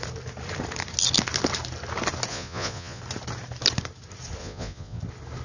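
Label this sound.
footsteps in leaves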